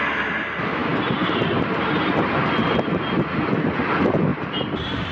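Riding inside an auto-rickshaw in city traffic: the engine is running, with a steady rumble of road and wind noise. Two short high beeps come in the second half.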